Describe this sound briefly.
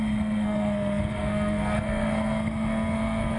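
2004 Yamaha YZF-R1's inline-four engine at high revs, heard from on board the bike on track.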